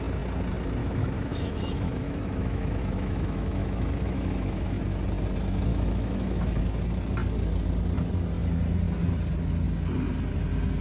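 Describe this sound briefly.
Diesel engines of a hydraulic excavator and an Isuzu Elf dump truck running steadily.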